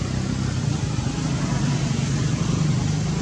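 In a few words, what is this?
traffic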